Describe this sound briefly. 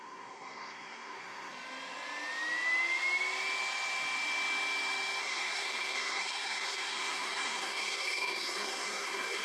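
Spindle motor of a multi-head CNC router speeding up.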